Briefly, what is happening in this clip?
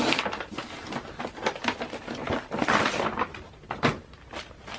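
Brown paper parcel with a plastic outer wrap being torn open and handled, a crackly rustling and tearing of paper and plastic.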